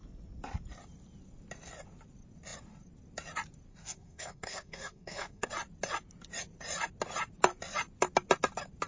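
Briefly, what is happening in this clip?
A metal spoon on a steel frying pan.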